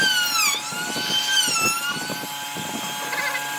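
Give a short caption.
Compact trim router running at high speed and cutting wood.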